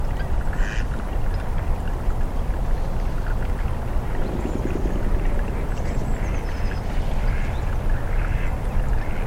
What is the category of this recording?
Soundscapes > Urban